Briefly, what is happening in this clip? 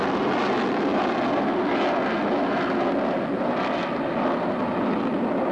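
The B-1B Lancer's four General Electric F101 turbofans whine steadily on the ground.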